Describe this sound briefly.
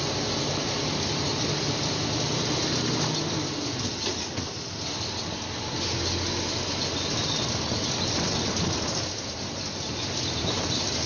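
Diesel engine of an Isuzu GXZ tractor truck running as it pulls a trailer loaded with heavy steel coils, heard from inside the cab. The low engine note swells and eases as the truck moves off along the street.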